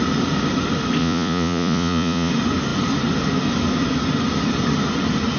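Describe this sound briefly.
Steady noise of a gas wok burner under a large wok, with vegetables sizzling as they are stir-fried and a few sharp scrapes and clacks of a metal ladle and spatula against the wok.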